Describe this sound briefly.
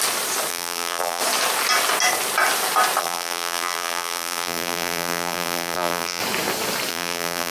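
Chicken in coconut milk boiling in a wok.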